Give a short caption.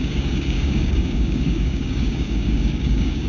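Warlock 25 SXT catamaran powerboat under way on MerCruiser 496 HO big-block V8 power, the engine running at a steady cruise with an even, unchanging drone and a hiss of water and wind over it.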